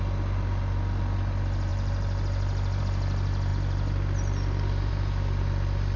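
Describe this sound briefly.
Heavy-equipment diesel engine running steadily at one speed.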